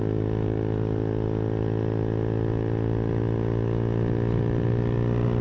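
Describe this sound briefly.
Motorcycle engine running through a Pro Liner aftermarket muffler while riding, a steady, really noisy exhaust note.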